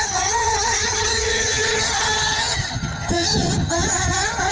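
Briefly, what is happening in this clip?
SH PT2010-XBKG .21 nitro engine with an SH 2075 tuned pipe in a Z-Car ZMXT-8 RC truggy, revving up and down in quick rises and falls as the truck accelerates and brakes around the track.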